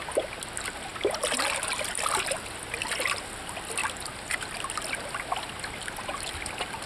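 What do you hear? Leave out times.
Shallow water trickling among rocks, with many small irregular plinks and drips.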